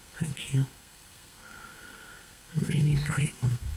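A person speaking quietly, close to a whisper, in two short phrases: a brief one about half a second in and a longer one near the end.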